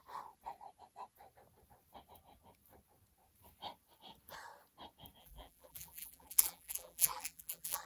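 A person making breathy animal noises with the mouth for toy animals: a short hiss at the start, then quick rhythmic panting for about two seconds, then scattered clicks and breaths.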